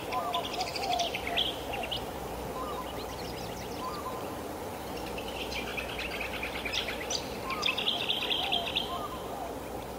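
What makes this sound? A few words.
birds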